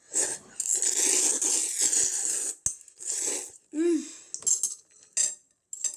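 Instant noodles in black-bean sauce slurped off metal chopsticks: one long slurp about half a second in, then a shorter one, with sharp clicks of the metal chopsticks against the ceramic bowl.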